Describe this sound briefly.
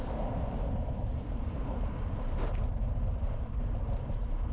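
Steady wind rumble on the microphone over the noise of bicycle tyres rolling along a gravel path, with scattered light clicks and rattles.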